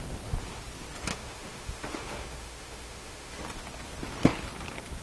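Gloved hands handling a paint-covered latex balloon: faint rustling and a few light taps, with one sharper tap about four and a half seconds in.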